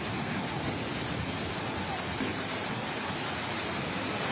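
Steady, loud roaring rush of noise from an apartment building collapsing in an earthquake, its debris falling into a thick dust cloud.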